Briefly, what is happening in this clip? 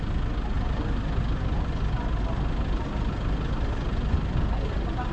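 Busy curbside traffic ambience: a steady low rumble of idling and passing vehicles with people talking in the background.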